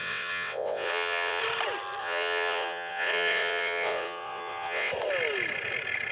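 Small electric motors and gearboxes of an RC excavator whining as it raises and swings its boom. A steady high whine runs under several short whirs in the middle, each rising in pitch, holding briefly and falling away as a motor starts and stops.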